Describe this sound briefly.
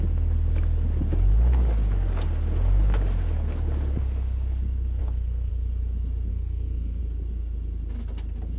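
Off-road vehicle's engine and drivetrain rumbling low as it crawls over rough ground, heard from beneath the chassis.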